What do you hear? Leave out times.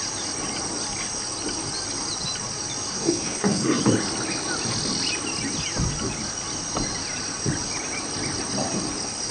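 Rainforest ambience.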